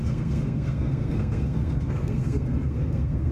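Running noise of the Western Train tram heard from on board: a steady, loud low rumble with faint rattles over it.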